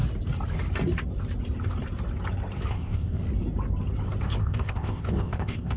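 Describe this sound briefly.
Steady low rumble aboard a small fishing boat at sea, with water noise and irregular clicks and knocks scattered through it.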